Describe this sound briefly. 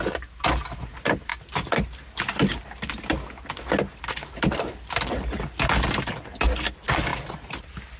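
A small hand tool striking and scraping a cave's fire-heated rock ceiling, with many sharp irregular knocks and chips of rock and grit falling.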